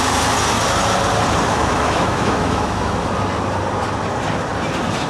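Semi truck pulling a shipping-container trailer passing close by, its engine and tyre noise slowly fading as it moves off, with a few light knocks near the end.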